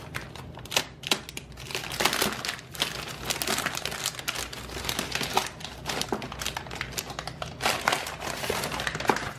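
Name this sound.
packaging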